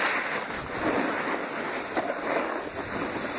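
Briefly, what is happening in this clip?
Wind rushing over the microphone while riding downhill.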